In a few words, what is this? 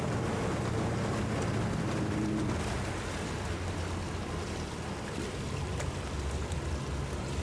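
outboard motor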